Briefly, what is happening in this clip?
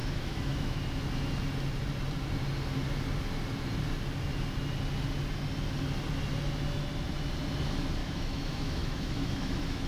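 Cabin noise inside a Boeing 777-200ER on approach: a loud, steady roar of airflow and its Pratt & Whitney PW4090 engines.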